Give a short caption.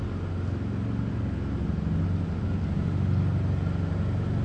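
Car driving in.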